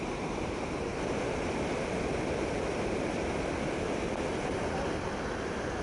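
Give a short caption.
Turbulent whitewater rushing and churning in a steady, loud wash of water noise.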